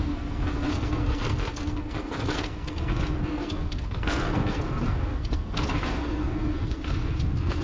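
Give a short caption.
Mountain bike descending a rough dirt trail: tyre rumble and wind on the microphone, with frequent knocks and rattles from the bike over bumps and a steady buzzing tone.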